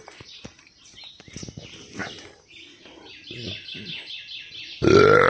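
A person lets out a loud, rough guttural sound about a second long near the end, its pitch rising slightly. Before it there is a faint, rapid high chirping trill.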